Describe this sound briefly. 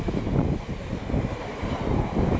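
Freight train passing close by at speed.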